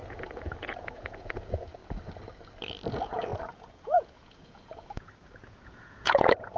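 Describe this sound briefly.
Underwater sound picked up by a camera submerged in the sea: a muffled wash of water with gurgling and many small clicks.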